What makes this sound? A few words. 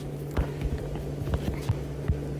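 stylus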